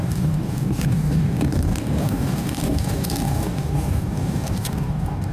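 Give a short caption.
Plant leaves and stems brushing and crackling against a handheld phone's microphone, a scatter of small irregular clicks over a steady low rumble.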